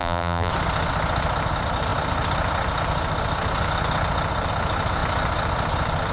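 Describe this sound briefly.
Diesel semi-truck engine idling steadily, heard from underneath the truck, while its air compressor builds up air tank pressure.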